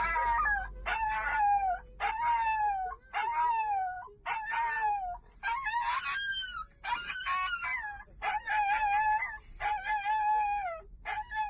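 A small dog howling in a quick series of short, wavering calls, about one a second, each dropping in pitch at its end: an excited greeting for its owner who has just come home.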